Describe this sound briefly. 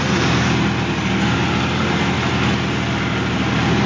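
Sonalika DI-50 RX tractor's diesel engine running steadily at an even speed while the tractor drives along, heard from the driver's seat.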